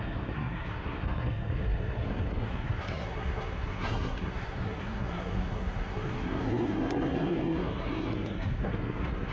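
Wind buffeting the microphone of a bicycle-mounted action camera while riding in city traffic, with a steady low rumble of road and traffic noise. A brief low tone sounds about two-thirds of the way through.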